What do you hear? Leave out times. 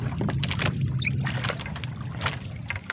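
Wet fishing net hauled by hand over a boat's bamboo and wooden side rail, with frequent sharp knocks and taps against the rail and water dripping and sloshing.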